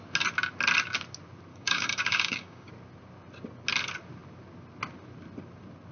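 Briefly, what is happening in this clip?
Plastic Lego pieces rattling and clicking as a built Lego fire plane is handled.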